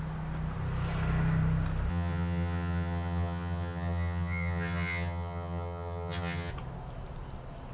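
Steady low rumble that swells for about two seconds near the start, with a few faint chirps about four and a half seconds in and two sharp clicks.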